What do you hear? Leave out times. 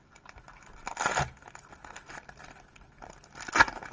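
Foil booster pack of trading cards being torn open and its wrapper crinkled, with cards handled.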